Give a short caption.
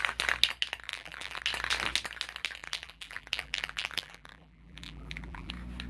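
Aerosol spray paint can shaken.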